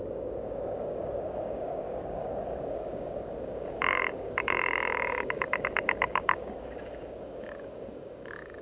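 Rock ptarmigan calling over a steady cold wind. About three and a half seconds in come two short croaks, then a fast rattle of about ten clicks in a second, followed by a few fainter croaks. The wind eases toward the end.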